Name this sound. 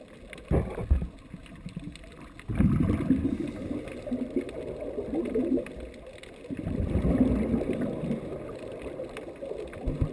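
scuba bubbles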